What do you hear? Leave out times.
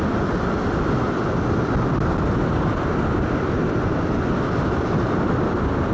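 Strong gale-force wind buffeting the microphone in a steady low rumble, over stormy sea surf breaking and washing up a sandy beach.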